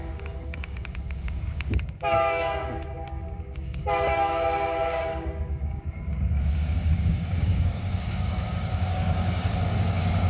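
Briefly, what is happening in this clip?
Finger Lakes Railway diesel locomotives sounding the air horn in three blasts.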